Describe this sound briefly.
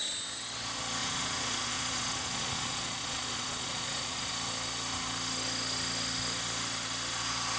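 T-Rex 600 RC model helicopter spooling up.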